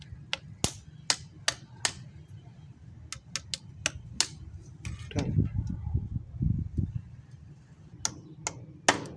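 Sharp, irregular clicks and taps of a flat metal blade against a small glass medicine vial as its cap seal is worked off. There is duller handling noise around the middle, and the clicks come faster near the end.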